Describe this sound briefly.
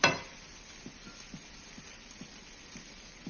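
Pancake batter sizzling in a hot nonstick frying pan on a gas stove as it is poured in and cooks, a steady hiss.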